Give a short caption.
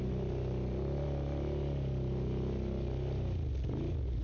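Can-Am Outlander XMR 800 ATV engine running loud and steady while churning through water.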